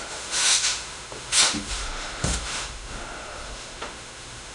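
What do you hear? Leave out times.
A large foam RC airplane being handled and turned around on a wooden workbench: scattered knocks, clicks and rustles.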